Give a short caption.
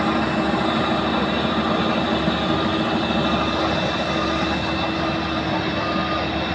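Tracked combine harvester running loud while unloading grain through its auger.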